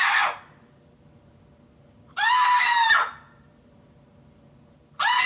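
A person shrieking in a high falsetto three times. One cry ends just after the start, one comes about two and a half seconds in, and a short one comes near the end, each under a second long with quiet between.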